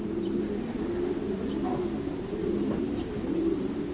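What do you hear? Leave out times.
Racing pigeons cooing, low overlapping coos from several birds that carry on without a break.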